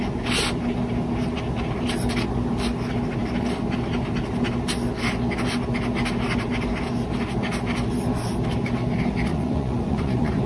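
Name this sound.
paintbrush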